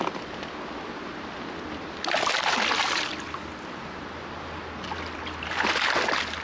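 A hooked black bass splashing and thrashing at the surface while being played on the rod, in two bursts: a louder one about two and a half seconds in and another about five and a half seconds in.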